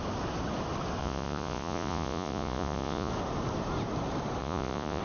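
Steady rushing noise of ocean surf, with a few faint high calls above it.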